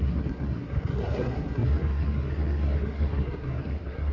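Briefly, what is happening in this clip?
Wind buffeting the microphone over the low, steady rumble of a moving truck.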